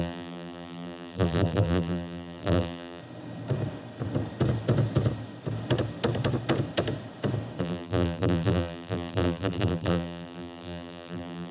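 Computer keyboard typing: irregular key clicks, several a second, with a few louder strokes, over a steady low hum.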